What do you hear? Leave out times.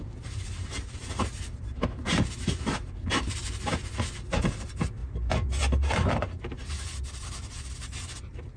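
A cloth towel rubbing and wiping over a cast iron Dutch oven lid, with sharp knocks and clinks as the iron is handled on a glass cooktop.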